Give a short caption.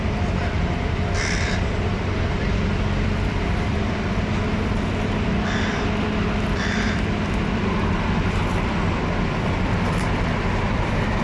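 Hooded crow fledglings giving harsh begging caws, the hungry young calling for food from the parent.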